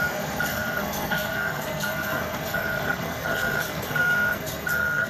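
A tracked logging machine's reversing alarm beeping at one steady pitch, about one and a half beeps a second, over a diesel engine running, with faint clanks scattered through.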